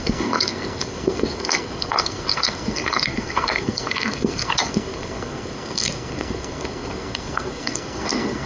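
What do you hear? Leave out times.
Close-miked chewing of soft steamed rice cakes (jangijitteok, leavened with rice wine, with a sweet red bean filling): a run of small mouth clicks and smacks.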